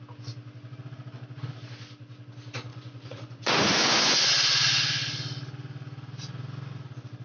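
Hermetic refrigerator compressor humming steadily. About three and a half seconds in, a loud burst of hissing gas rushes out of the open refrigerant pipe and fades over about two seconds, as the compressor blows trapped oil out of the evaporator line.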